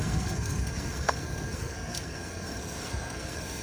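Car cabin noise while driving: a steady low rumble of engine and road, slowly getting quieter, with one faint click about a second in.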